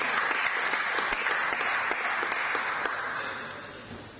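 Spectators applauding, the clapping dying away over the last second or so.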